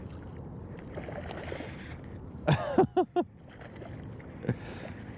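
Surface splashing as small bluefish strike at a topwater walk-the-dog lure, over the light clicking of a baitcasting reel being wound and water lapping at the kayak. A short wordless exclamation, falling in pitch, breaks in near the middle.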